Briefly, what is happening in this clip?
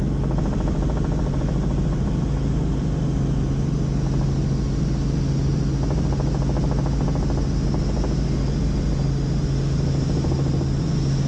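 Helicopter in flight: a steady, unbroken drone of rotor and engine with a thin high whine over it.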